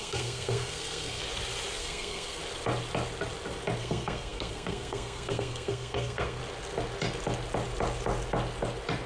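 Prawn masala sizzling in a non-stick frying pan as a spatula stirs it, with a quick run of spatula taps and scrapes against the pan from about two and a half seconds in.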